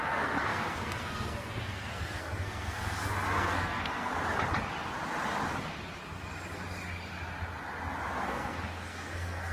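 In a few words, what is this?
vehicle convoy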